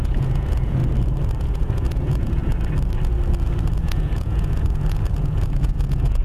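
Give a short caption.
Car driving along a road, heard from inside the cabin: steady engine and road rumble with some wind buffeting.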